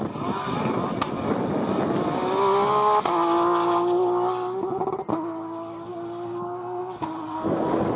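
Rally car engines running hard at speed on a tarmac stage, with a strong, steady engine note. The note breaks off and changes abruptly a few times.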